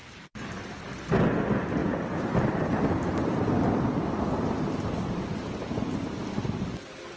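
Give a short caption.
Thunderstorm: steady rain.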